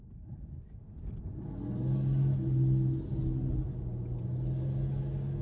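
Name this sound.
car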